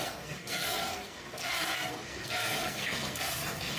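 Cow being milked by hand: streams of milk squirting into a metal pot, a hissing squirt roughly every second as the teats are squeezed in turn.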